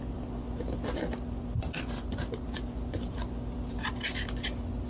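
Tape being cut and picked off a cardboard figure box: short, irregular scratching and clicking strokes, with one sharp click about two seconds in.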